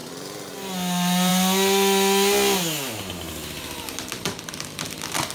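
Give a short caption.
Husqvarna chainsaw running steadily.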